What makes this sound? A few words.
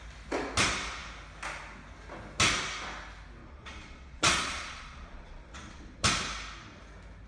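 barbell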